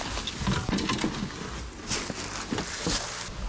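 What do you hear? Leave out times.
Wooden-framed Nautiraid folding boat being dragged over dry leaf litter: rustling and scraping, with irregular knocks and clatters from its frame and the loose oars inside.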